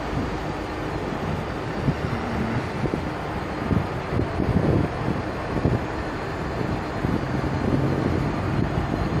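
Steady low rumbling background noise, like wind on the microphone, with a few irregular low thumps.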